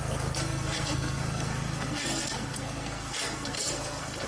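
Narrowboat diesel engine running steadily at low revs with a low throb, the boat moving out of a lock. Several sharp clicks and knocks come from about halfway in.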